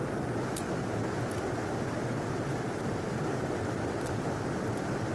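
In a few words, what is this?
river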